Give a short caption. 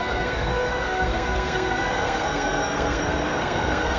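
An E217-series electric commuter train pulling out of the platform. Steady motor tones give way to a rising electric whine as it accelerates, over wheel and rail noise.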